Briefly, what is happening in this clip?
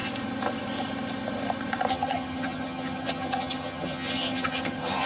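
Boxer dog gnawing a dried chew treat: soft, irregular crackles and clicks of teeth working the chew, over a steady low hum in the room.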